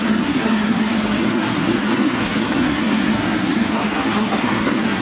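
Steady loud rushing noise with a constant low hum underneath, with no clear events in it.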